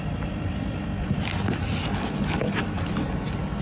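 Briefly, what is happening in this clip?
Cardboard and paper packaging being handled: a smartwatch box slid out of a cardboard shipping box, with scuffing and scattered small clicks and knocks.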